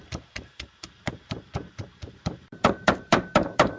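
Wooden pestle pounding garlic, ginger and red chilies in a wooden mortar for chili sauce, a quick even run of about four to five thuds a second. The strokes get harder about two and a half seconds in and stop shortly before the end.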